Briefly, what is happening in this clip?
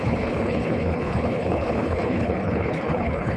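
Electric ducted fan of an E-flite F-15 64mm model jet, heard from a camera mounted on the jet, running steadily with a rushing whine as the jet taxis over pavement; the pitch glides up and down a little as the throttle changes.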